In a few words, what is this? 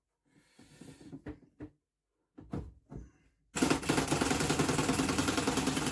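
impact wrench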